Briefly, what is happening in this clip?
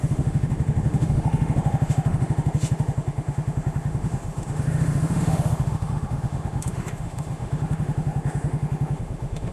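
Motorcycle engine running under way, heard from the rider's seat, with a fast, even firing pulse.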